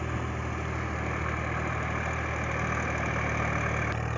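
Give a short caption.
Sonalika DI 745 III Sikander 50 hp tractor's diesel engine running steadily under load while it drags a rotary tiller through a flooded paddy field.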